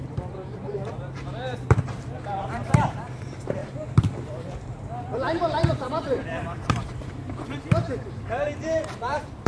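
A volleyball being struck by hand during rallies: about ten sharp slaps, roughly a second apart, with players shouting and calling to each other between the hits.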